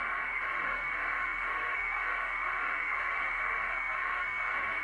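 Steady static hiss from a live aerial video transmission feed, with a faint regular pulsing about twice a second.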